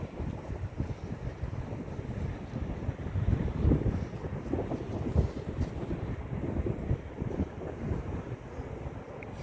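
Wind buffeting a phone's microphone outdoors: an uneven low rumble that swells in gusts, strongest about three and a half and five seconds in.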